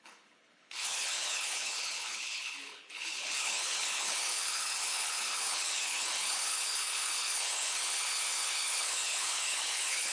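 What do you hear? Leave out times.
Corded electric drill driving a 3½-inch self-drilling screw into galvanized steel C-channel.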